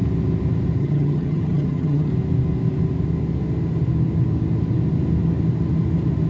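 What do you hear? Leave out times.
Cabin noise of a Boeing 747-400 climbing after takeoff: a loud, steady rush of airflow and engine noise from its four General Electric CF6 turbofans, with a faint steady whine.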